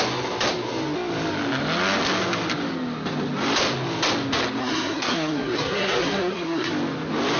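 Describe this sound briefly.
Ford Mustang being revved hard at a standstill, its engine note rising and falling again and again, with loud exhaust pops and cracks as flames shoot from the tailpipes.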